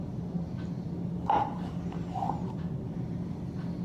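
Handling noise of a toothbrush and drinking glass at a countertop: one sharp clink about one and a half seconds in, a softer knock a second later, over a steady low hum.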